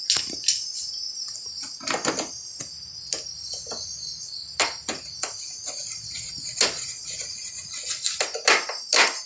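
Scattered clicks and taps of a screwdriver and plastic bodywork as a bolt is fitted on a motorcycle's side panel, with a few sharper clicks near the end. Crickets chirr steadily and high behind it.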